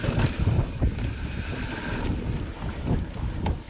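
Wind buffeting the microphone of a bike-mounted camera, over the rumble of a mountain bike rolling along a dirt trail, with short knocks and rattles from bumps in the ground. A brighter hiss in the first couple of seconds dies away.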